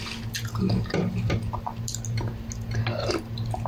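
Close-up chewing of a mouthful of instant noodles, with scattered small clicks of a metal spoon against a ceramic bowl, over a steady low hum.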